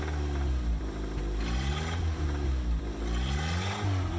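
Honda Civic single-cam four-cylinder engine idling, then revved up and let fall back twice. A quiet knock is still heard just after the rod bearings were replaced.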